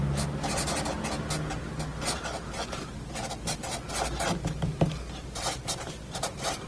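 Sharpie felt-tip marker writing on a paper notepad: a run of quick, irregular pen strokes, faint.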